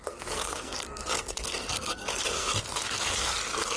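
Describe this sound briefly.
Pinpointer probe scraping and raking through coarse, gravelly beach sand and small stones, giving a continuous gritty crunching.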